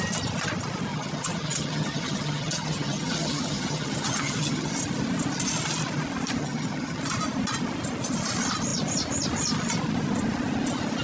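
Dry leaves and twigs crackling and rustling as brush is pushed aside and handled, in scattered sharp snaps, over a steady low rumble.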